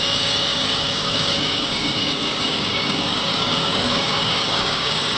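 Sawmill bandsaw running: a steady, even hiss that neither rises nor falls.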